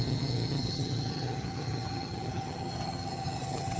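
Tormek T3 low-speed wet sharpening machine running with a worn SG250 grinding stone turning through the water in its trough. It gives a steady, quiet motor hum with faint higher steady tones over it.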